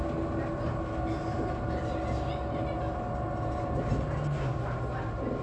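Cabin of a BredaMenariniBus Avancity city bus under way: a steady engine and drivetrain drone with several high whining tones over it, and a brief change in engine pitch about four seconds in.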